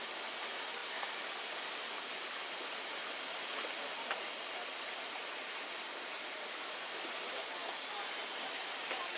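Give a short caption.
Cicadas in summer chorus.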